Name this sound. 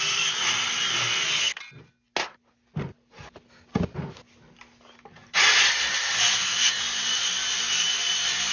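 power tool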